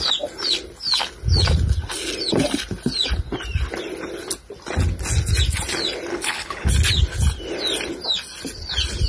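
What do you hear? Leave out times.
A calf sucking milk from a nipple on a plastic bottle.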